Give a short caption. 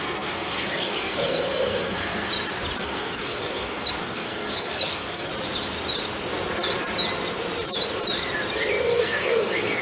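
Wild birds singing.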